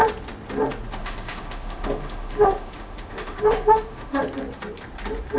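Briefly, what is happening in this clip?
Bassoon played with extended techniques in free improvisation: short, scattered pitched blips among small sharp clicks.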